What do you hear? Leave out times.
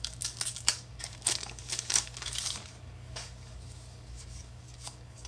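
A foil Magic: The Gathering booster pack wrapper is torn open and crinkled by hand.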